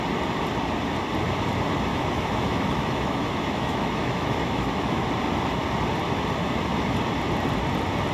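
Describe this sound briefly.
Steady road noise inside a moving car's cabin: tyres on pavement and the engine's low hum, with no sudden sounds.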